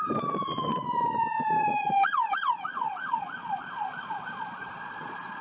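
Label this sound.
siren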